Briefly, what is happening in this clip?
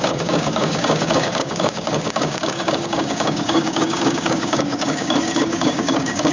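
Small twin steam engines of a quarter-scale model logging steam donkey running steadily, with a rapid, even beat of exhaust and moving parts.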